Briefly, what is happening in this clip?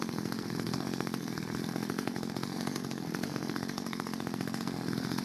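Two-stroke chainsaw engine idling at about 2,900 rpm.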